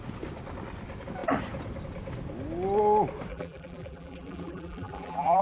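Bactrian camels calling: a short sharp cry about one and a half seconds in, then a longer call that rises in pitch and holds, and another rising call near the end.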